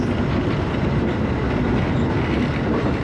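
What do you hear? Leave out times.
Budd-built R32 subway cars rolling slowly past in tow on street track, their steel wheels running on the rails with clicks over the joints.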